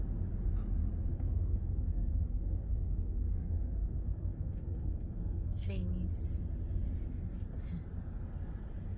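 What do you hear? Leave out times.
Car cabin noise while driving.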